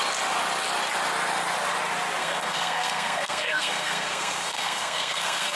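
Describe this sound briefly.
Many voices together hold one long drawn-out note in unison, sliding slowly down in pitch.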